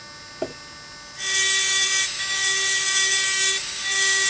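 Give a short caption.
Small electric rotary engraving tool whining as its burr cuts into a glass, in short strokes and longer steady passes.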